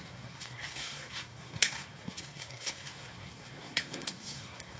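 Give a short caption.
Small plastic sachets of bait additive crinkling and rustling as they are handled.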